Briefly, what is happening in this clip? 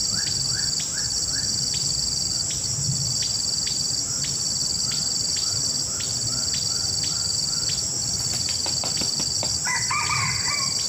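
A steady, high insect drone of cicadas or crickets, with runs of short rising chirps.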